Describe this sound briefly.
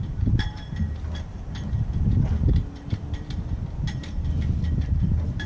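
Wind buffeting the microphone, with scattered light clicks and scrapes of a fillet knife on the cleaning table as flounder fillets are skinned and trimmed.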